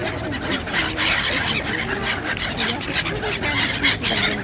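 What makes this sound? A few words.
gull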